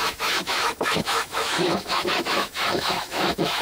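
A ceramic trim-coat wipe being scrubbed back and forth by hand over the faded, chalky textured black plastic of a utility-vehicle door panel. It makes a faint, quick rubbing sound in short repeated strokes.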